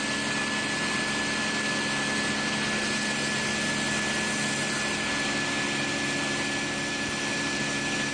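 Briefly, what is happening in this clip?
CNC milling machine running a small end mill through the stock, a steady machining noise with a constant high whine from the spindle.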